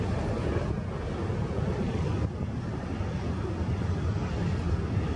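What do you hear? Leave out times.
Intermodal freight train's wagons rolling past close by: a loud, steady noise of wheels running on the rails.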